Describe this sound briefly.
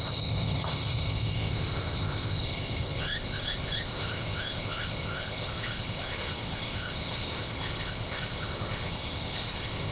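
Night insects trilling steadily on several high pitches over a low hum.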